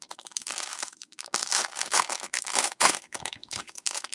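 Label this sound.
card pack wrapper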